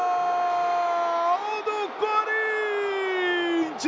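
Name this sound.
commentator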